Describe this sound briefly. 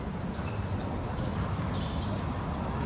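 Steady low outdoor background rumble, with a few faint, short high chirps scattered through it.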